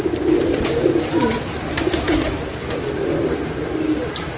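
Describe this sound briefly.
A flock of domestic pigeons cooing, many overlapping voices forming a continuous low warbling chorus, with a few sharp clicks scattered through it.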